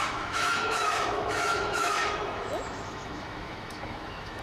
Liebethaler Grund, Pirna, Deutschland - Sawing wood on circular saw
everyday village noise, Sawing wood on circular saw